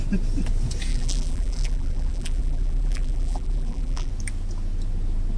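Steady low rumble of a car's engine and road noise heard inside the cabin while driving, with a few faint scattered clicks.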